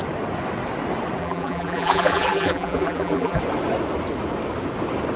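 Fast river current rushing and swirling against rocks at the bank, a steady wash of water noise. A brief louder rush comes about one and a half seconds in and lasts under a second.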